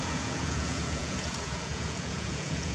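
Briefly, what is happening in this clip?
Water splashing as long-tailed macaques wade and swim in a shallow muddy pond.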